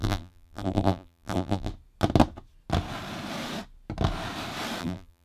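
Long fingernails tapping on a tabletop in four quick clusters, then hands rubbing and scratching across the surface in three strokes of about a second each.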